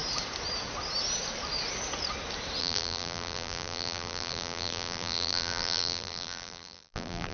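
Outdoor ambience of small birds chirping over a steady hiss of background noise. About six and a half seconds in it cuts abruptly to a louder indoor sound with a low hum and light clicks.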